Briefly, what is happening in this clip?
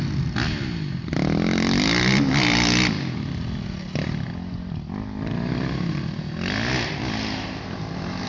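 Motocross dirt bike engines revving up and down as riders lap the track, the pitch rising and falling with each throttle change, and growing louder several times as bikes come close.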